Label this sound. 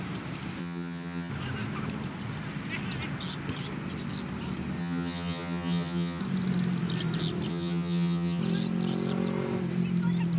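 engine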